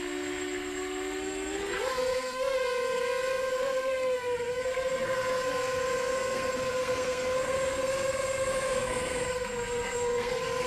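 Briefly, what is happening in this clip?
Racing mini quadcopter's electric motors whining.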